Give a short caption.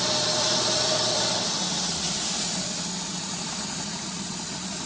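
Engine of a truck-mounted well-drilling rig running steadily.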